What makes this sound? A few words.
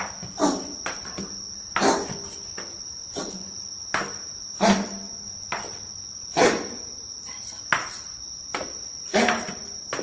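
footsteps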